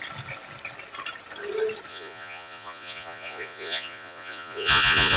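Almost no sound at first. Then, near the end, about a second of rapid sharp clicks: a metal spoon scraping and tapping paste out of a bowl into the cooking pot.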